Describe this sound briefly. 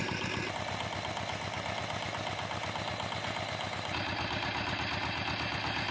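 Two-wheel walking tractor's single-cylinder engine running with a steady, even beat of firing strokes as it pulls a loaded trailer; the sound jumps in character several times.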